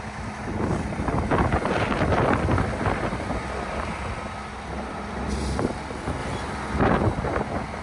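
Tractor engines running steadily while a front-loader bucket tips lime into a spreader hopper, with bursts of rushing, hissing noise as the load pours in, the loudest about six and a half seconds in.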